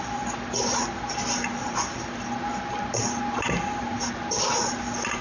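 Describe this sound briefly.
Hands kneading soft bread dough in a stainless steel bowl: faint, irregular rubbing and squishing strokes with a few light knocks against the bowl.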